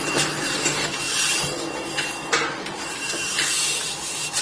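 The wooden wheel head of an old pottery wheel being spun by hand on its shaft: a steady rubbing, rasping whir that rises and falls as it turns.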